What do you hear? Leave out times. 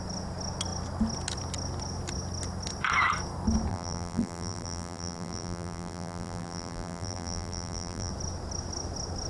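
Night insects chirping in a steady, rapidly pulsing high trill, with a few short louder sounds breaking in.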